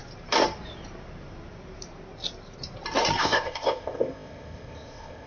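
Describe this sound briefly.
Tamarind pods being peeled over a steel plate: brittle shells cracking and a small knife and pods clicking and clinking against the steel.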